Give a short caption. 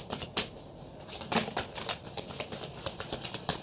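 A deck of Romance Angels oracle cards being shuffled by hand: a run of soft, irregular card clicks and flicks.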